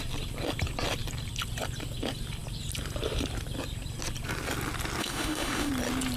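Close-up chewing of crisp raw vegetables and noodles: irregular crunches two or three a second, with a brief low falling hum near the end.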